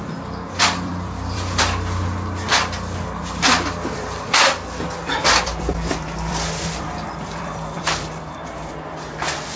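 Footsteps going down stairs and along a hallway, a short knock about once a second, over a low steady hum.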